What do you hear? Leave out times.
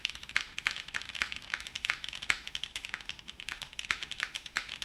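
Continuous fast typing on a DN Seven prototype custom mechanical keyboard: Cherry-top Tealios linear switches on an aluminium plate, GMK doubleshot ABS keycaps, case mounted on its bottom O-ring only. A dense, even stream of key clacks with no pauses, bright rather than deep.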